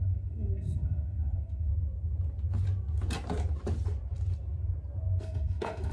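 Cardboard box flaps and paper packaging rustling and crinkling as they are handled, in a quick cluster of strokes past the middle, over a steady low rumble.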